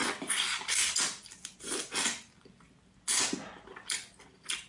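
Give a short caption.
Close-up mouth sounds of a person eating spicy crayfish tails: wet sucking and chewing in short, irregular bursts with brief pauses between them.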